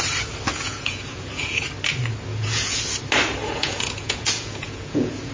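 Paperboard retail box being handled and opened: a cardboard sleeve slid off and the inner box pulled apart, with short rustling, scraping swishes and a few sharp clicks and taps, the loudest about three seconds in.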